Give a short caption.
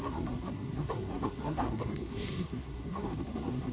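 Fine-nib fountain pen writing cursive on notebook paper: faint, irregular light scratches of the nib moving across the page.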